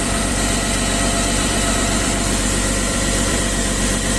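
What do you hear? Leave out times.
Caterpillar diesel engine idling steadily. The owner suspects bad injectors are behind its heavy exhaust smoke.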